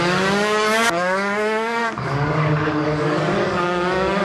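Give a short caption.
Rally car engine revving up and down hard, with tyres squealing.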